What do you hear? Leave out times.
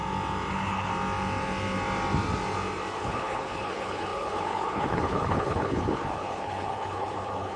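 Outdoor air-conditioner units beside a tent running with a steady hum.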